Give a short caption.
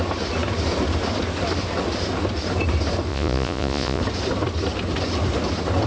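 Narrow-gauge steam train rolling along: a steady low rumble of the carriage wheels on the track, with rail-joint clickety-clack.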